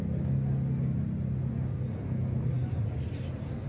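A steady low rumble, with a low hum held through the first two and a half seconds.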